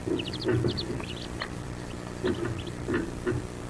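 Wood duck ducklings peeping inside the nest box: a scatter of short, high peeps several times a second. Soft low bumps and rustles come from the huddle shifting on the box floor.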